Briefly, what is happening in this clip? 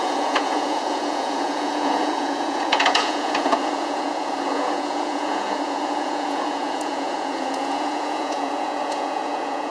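Gremo 1050H forestry harvester running steadily as it works its felling head, engine and hydraulics making a continuous mechanical noise.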